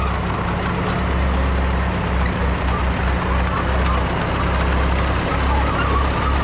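1937 Allis-Chalmers Model M crawler's 4.9-litre four-cylinder petrol/TVO engine running steadily as the crawler drives slowly along.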